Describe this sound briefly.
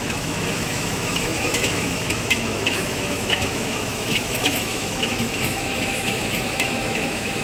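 Steady rushing hiss of a gas wok burner and fried rice frying in the wok.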